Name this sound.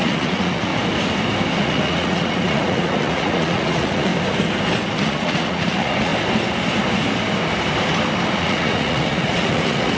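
freight train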